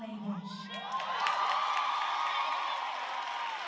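Concert audience cheering, many high voices held together in a sustained shout, heard from among the crowd. A lower voice sounds briefly at the very start.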